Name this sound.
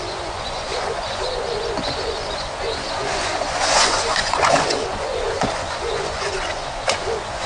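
outdoor ambience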